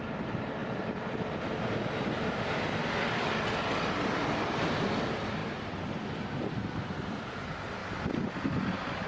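Backhoe loader's diesel engine running steadily, mixed with the noise of road traffic passing close by.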